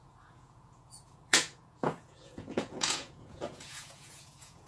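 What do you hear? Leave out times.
Tabletop crafting sounds: a pen tracing around a tape roll on cardboard and small objects being set down.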